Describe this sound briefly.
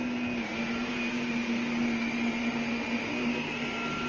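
Upright vacuum cleaner working over carpet. It opens with a hiss of air, dips briefly.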